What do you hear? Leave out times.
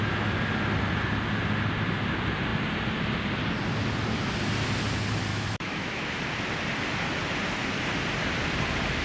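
Steady rush of ocean surf breaking, mixed with wind noise.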